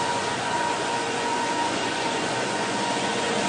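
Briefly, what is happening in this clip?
Electric floor sanding machine running steadily on wooden parquet, a continuous grinding noise with a constant high whine from its motor.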